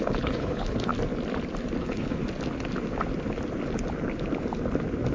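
A large pot of chicken foot soup boiling hard over a charcoal fire: steady bubbling with many scattered small pops.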